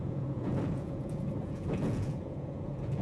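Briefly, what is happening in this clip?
Running sound inside a JR Hokkaido 721 series 0-subseries electric multiple unit with thyristor phase control.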